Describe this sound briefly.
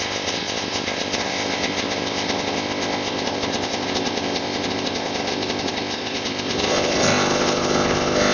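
Harbor Freight Predator post-hole auger's two-stroke engine being pull-started on its first run: several short yanks of the starter cord.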